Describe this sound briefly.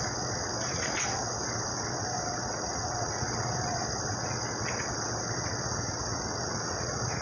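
Steady, high-pitched chorus of insects in dense tropical greenery, with a few scattered sharp clicks and knocks of equipment being handled.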